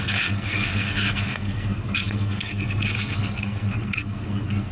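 Irregular crunching footsteps and scuffs on a dirt yard over a steady low motor hum.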